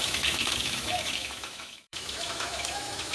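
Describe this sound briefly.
Chicken wings deep-frying in hot oil in a wok, a steady sizzle with small crackles and pops; the wings are cooked through.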